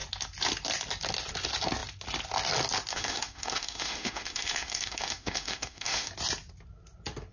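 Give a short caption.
Foil wrapper of a Pokémon Crimson Invasion booster pack crinkling as it is torn open by hand, in many short crackles.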